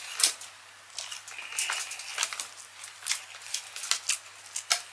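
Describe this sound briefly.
Close-miked ASMR sounds of cooked shrimp being peeled by hand: irregular crackling and clicking of shell coming away, with wet, sticky squishes from sauce-coated fingers.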